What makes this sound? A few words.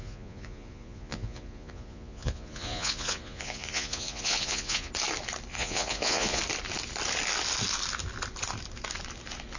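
card pack wrapper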